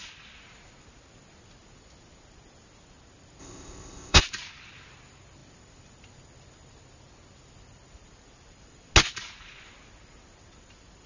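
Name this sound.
rifle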